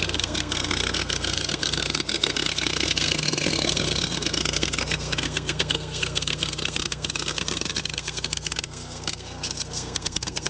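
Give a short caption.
Arc welding on the steel excavator thumb.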